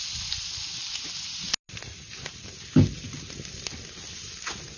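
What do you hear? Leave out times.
Thin-cut beef short ribs sizzling in a frying pan over a wood campfire, with scattered pops.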